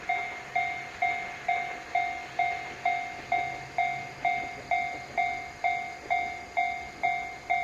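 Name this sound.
level crossing bell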